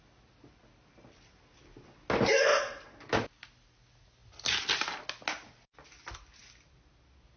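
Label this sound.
door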